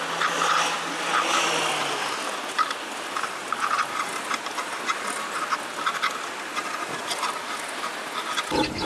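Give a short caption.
Pencil sketching on a stretched canvas: light, irregular scratches and taps.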